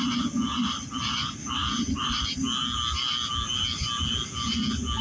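Night chorus of frogs chirping, a rhythmic chirp repeating about two to three times a second over a steady high hum. Near the end a higher, held note joins in.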